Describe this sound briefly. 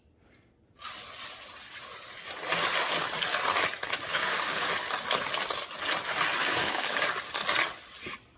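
Water from a tap running in stretches as tumbled agates are rinsed after a borax wash cycle.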